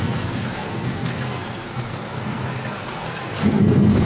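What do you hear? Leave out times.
Steady heavy rain hiss with low rumbles of thunder swelling up several times.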